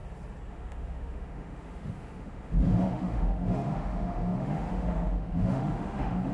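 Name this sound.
car engine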